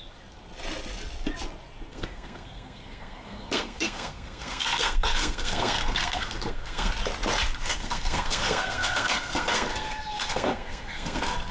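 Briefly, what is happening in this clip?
Chickens clucking and calling.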